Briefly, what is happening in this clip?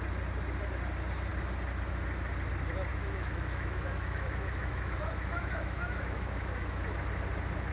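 A vehicle engine idling steadily with a low, even hum.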